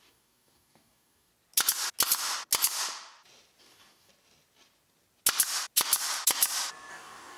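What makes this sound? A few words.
brad nailer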